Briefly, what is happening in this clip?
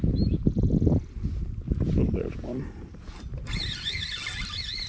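Kayak fishing: a hooked fish being fought from a kayak.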